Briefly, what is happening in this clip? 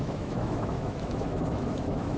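Thunderstorm with steady falling water and rumbling thunder.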